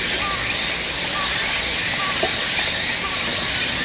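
Outdoor ambience at a pond: a steady hiss with small, faint chirps about once a second.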